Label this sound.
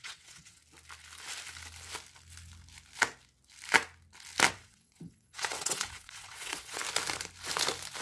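bubble wrap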